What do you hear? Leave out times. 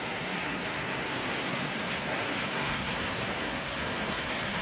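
Forest stream at spring high flow, about 1.4 m³/s, pouring through a concrete V-notch weir: a loud, steady rush of churning white water.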